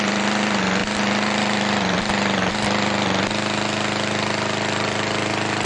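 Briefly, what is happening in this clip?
Gasoline-engine balloon inflator fan running steadily, blowing air into a hot air balloon envelope during cold inflation.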